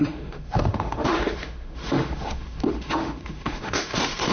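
Plastic card-pack wrappers crinkling as they are handled, with scattered light taps and clicks, several of them close together near the end.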